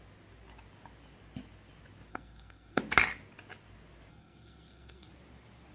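Fingers working jelly-like store-bought slime out of its thin clear plastic cup: a few faint clicks, then a short crackling squelch of several quick pops a little past halfway, the loudest sound, with a few light ticks afterwards.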